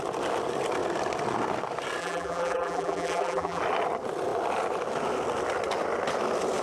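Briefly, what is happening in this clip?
Skateboard wheels rolling steadily over hard plaza paving, a continuous gritty rumble. A few sharp clacks of the board come through along the way as it is popped and lands.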